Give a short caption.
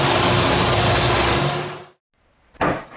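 Table saw running at speed with a steady motor hum while a thin sheet panel is fed through the blade.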